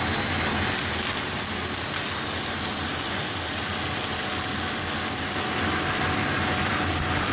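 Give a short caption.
Snack food extruder production line running: a steady mechanical drone with a low hum and a faint thin high whine.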